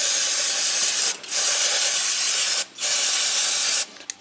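Aerosol spray can hissing as it sprays out a reusable oil filter, in three long blasts of a second or so each with short breaks between them, then a couple of brief spurts near the end.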